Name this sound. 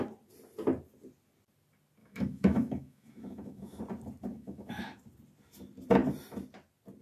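tumble dryer panel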